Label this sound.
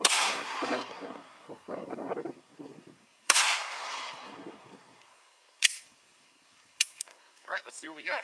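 handgun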